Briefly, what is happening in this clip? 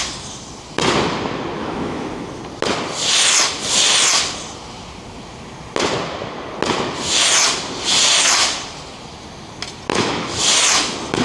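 Consumer 1.3G firework rockets fired one after another. More than a dozen short whooshes rise and fade, with sharp cracks from the bursts between them.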